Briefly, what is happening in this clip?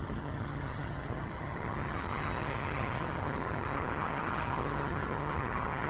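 Ducted 3.5-inch cinewhoop (GEPRC Cinelog 35) in flight, its motors and propellers whining and changing pitch with throttle.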